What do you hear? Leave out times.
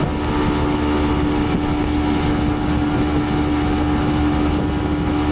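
Mercury 175 outboard motor running at a steady speed, a constant drone over rushing water, with wind buffeting the microphone.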